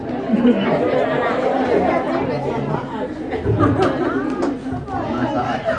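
Several people in a congregation talking over one another, with a woman laughing.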